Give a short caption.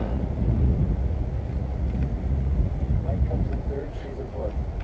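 Wind buffeting the microphone of a bike-mounted camera while riding, a low rumble that swells and fades.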